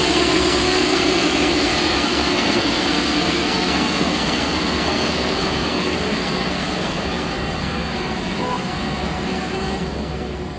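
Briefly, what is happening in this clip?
Backhoe loader's diesel engine running steadily as the machine pushes and scoops wet silt with its front bucket.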